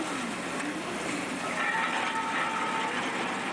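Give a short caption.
Marion Model 21 electric shovel working: its electric motors and gearing run with a steady hum and clatter, and whining tones that rise and fall.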